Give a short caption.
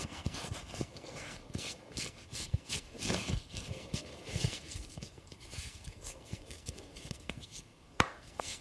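Hands rubbing and kneading a man's shoulder and arm through his shirt, a soft, irregular rustling and rubbing.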